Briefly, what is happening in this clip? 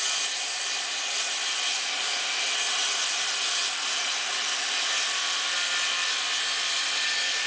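Handheld circular saw (skill saw) cutting thin wood paneling, its blade set just deeper than the panel.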